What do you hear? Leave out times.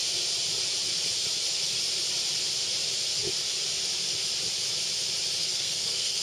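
A loud, steady high-pitched hiss that does not change at all.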